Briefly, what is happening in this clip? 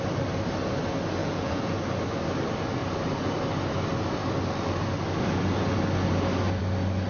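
Steady drone of a single-engine light aircraft's engine and propeller, heard from inside the cabin in flight.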